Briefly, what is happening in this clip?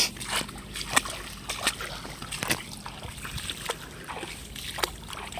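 Water splashing and sloshing in a quick, irregular string of short splashes.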